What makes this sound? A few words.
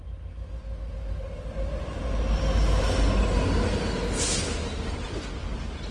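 train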